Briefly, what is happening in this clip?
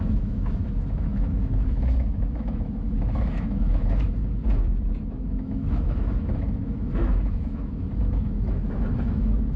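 LiuGong excavator's diesel engine and hydraulics running under work, heard from inside the closed cab as a steady low drone. Scattered short knocks and cracks come through it as the machine handles pine logs and brush.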